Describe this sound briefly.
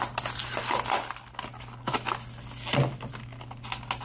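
Stiff plastic blister pack of a die-cast toy car being prised open by hand: a run of crinkles, clicks and cracks.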